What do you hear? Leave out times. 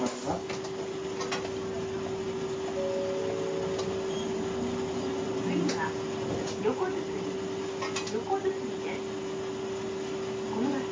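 Bits of a bus driver's voice over a steady hum inside a city bus.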